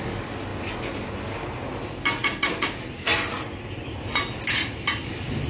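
Bricklayer's steel trowel scraping mortar and tapping on brick: a quick run of four sharp clicks about one and a half seconds in, then a longer scrape and a few more single taps.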